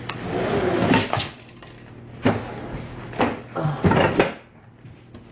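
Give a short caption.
Large cardboard box being cut open with a utility knife and handled: several sharp knocks and taps against the box, with long stretches of cardboard scraping, slicing and ripping in between.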